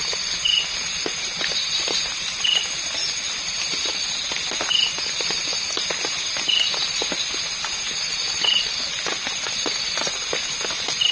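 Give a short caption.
Night forest insect chorus: a steady high-pitched drone.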